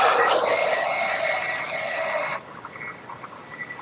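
Bissell upright carpet cleaner's motor running with a whine that rises as it spins up. It cuts off suddenly about two and a half seconds in, leaving a faint whine as it winds down.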